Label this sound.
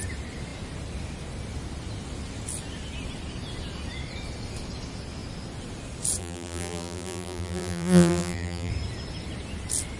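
insect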